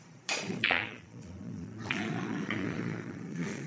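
Pool balls on a billiard table: a sharp knock and thud about half a second in, followed by a steady low rolling rumble of a ball for about two seconds.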